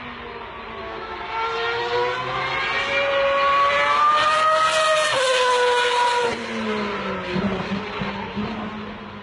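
Sauber C32 Formula 1 car's Ferrari V8 engine passing at speed: its high-pitched engine note climbs and grows louder as it approaches, is loudest about four to five seconds in, then drops sharply in pitch as it goes by and fades away.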